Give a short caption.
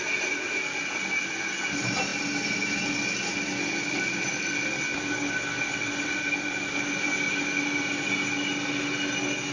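Heavy-duty electric spice grinder-mixer running steadily with a high whine.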